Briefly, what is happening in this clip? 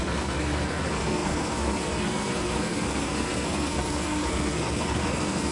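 Band sawmill running with its steel blade cutting lengthwise through a large log, a steady mechanical drone and sawing noise.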